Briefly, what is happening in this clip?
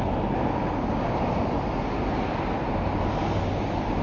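Vehicles passing in the rain.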